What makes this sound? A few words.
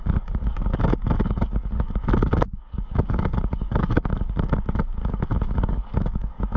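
wind noise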